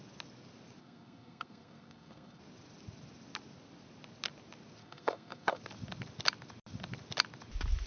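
Insects buzzing in short spells, with scattered clicks and crackles that come more often in the second half, and a low rumble near the end.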